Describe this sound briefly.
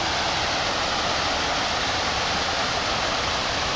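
Water pouring from a fountain's ledge into a shallow pool, a steady rushing splash.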